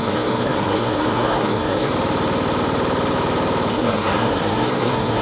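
Riding lawn mower's small engine idling steadily, with an even, rapid firing pulse.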